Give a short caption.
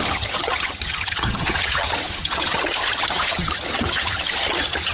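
Water sloshing and splashing in a shallow stream, a quick run of small splashes like legs wading through the current.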